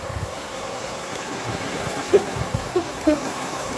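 Steady rushing noise of air being blown hard onto burning charcoal in a grill, building over the first second and then holding even.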